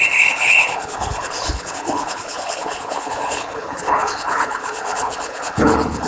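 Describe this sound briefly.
Colored pencil scratching faintly on paper in quick, repeated shading strokes.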